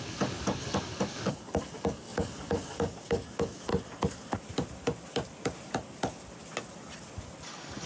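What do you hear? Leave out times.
Meat cleaver chopping lamb into mince on a wooden log chopping block.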